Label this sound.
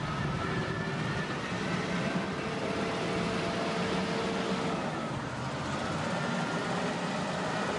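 wheel loader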